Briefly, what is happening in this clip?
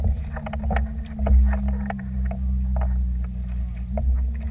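Small motorboat's engine running steadily while towing.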